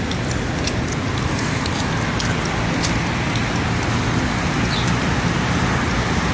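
Steady road traffic noise with a car engine humming, a little louder near the end, and a few faint ticks.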